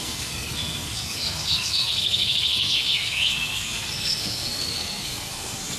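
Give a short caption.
Rain falling on a forest stream and the surrounding leaves.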